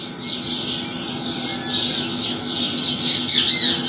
Soundscapes > Urban
Pajaros al amanecer en Asuncion - Paraguay
Ambient sound. Birds singing at sunrise in an undetermined place. A variety of birds can be heard. On the background there is some electrical sound.